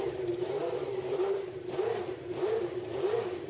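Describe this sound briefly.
McLaren Honda MP4/6's 3.5-litre Honda V12 Formula One engine idling.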